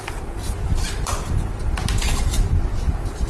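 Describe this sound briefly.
Hands handling smartphone packaging, cardboard box pieces and a clear plastic phone case, making a scatter of light clicks and rustles.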